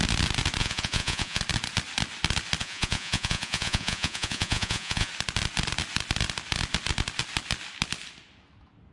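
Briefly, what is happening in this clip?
Starlight ground fountain firework spraying sparks: a hiss.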